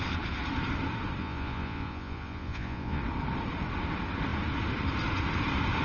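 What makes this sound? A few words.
wind noise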